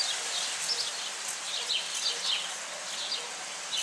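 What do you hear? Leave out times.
Small wild birds chirping.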